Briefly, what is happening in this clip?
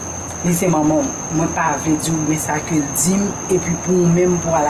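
Crickets trilling in one unbroken high-pitched tone, under a woman's speech.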